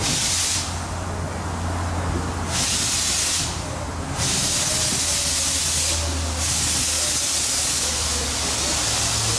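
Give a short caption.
Small steam tank locomotive moving slowly with its cylinder drain cocks open, venting steam.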